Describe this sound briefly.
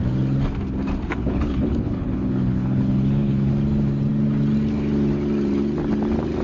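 Vehicle engine heard from inside the cab while driving a rough mountain dirt road, its pitch rising and falling as the revs change.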